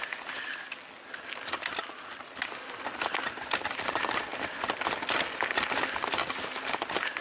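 Mountain bike rolling fast down a rocky dirt trail: tyres crunching over stones and the bike rattling, with many quick irregular clicks and knocks.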